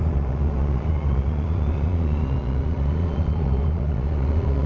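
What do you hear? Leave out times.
Built Duramax diesel pickup engine held and revved at the drag strip starting line, with turbo whistles gliding upward.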